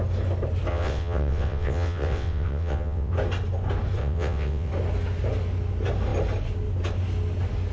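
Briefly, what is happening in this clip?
Hitachi ZX210F-5G excavator heard from inside its cab, its diesel engine and hydraulics running steadily as it digs mud from a ditch.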